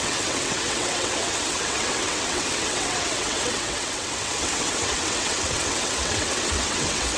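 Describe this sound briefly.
Waterfall splashing into a pool: a steady, even rush of falling water.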